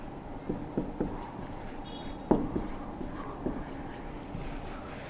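Marker pen writing on a whiteboard: quiet scratching strokes with a few light taps of the tip, the sharpest about two seconds in.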